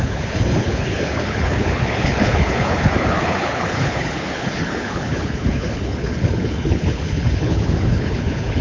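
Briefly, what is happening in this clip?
Stormy sea surf breaking on the shore: a deep steady rumble.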